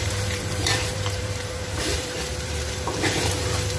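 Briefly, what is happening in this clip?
Metal spatula stirring and scraping a thick, sticky mix of fried anchovies, peanuts and chili sambal around an aluminium wok, over a low sizzle. A few sharp clinks come from the spatula striking the wok.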